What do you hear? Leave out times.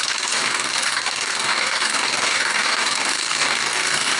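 Craftsman snowblower's small single-cylinder engine cold-starting after sitting over a year on old gas at about 10°F.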